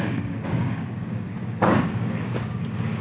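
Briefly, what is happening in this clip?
ED4M electric commuter train heard from inside the carriage, its rumble of wheels and motors fading as it slows. Several short hisses and knocks come through.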